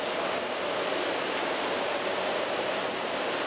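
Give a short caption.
Steady, loud drone of factory machinery running without a break, with a constant midrange hum.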